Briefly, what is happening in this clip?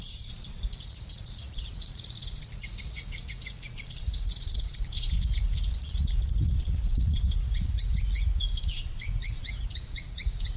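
Swiftlet calls used as a swiftlet-house lure sound.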